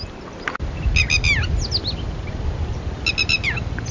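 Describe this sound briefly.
Small birds chirping.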